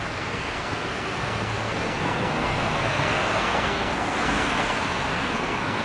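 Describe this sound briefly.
Several cars pass one after another on rain-soaked pavement, each one's tyre hiss swelling up and fading away. A steady hiss of rain and wet road noise runs underneath.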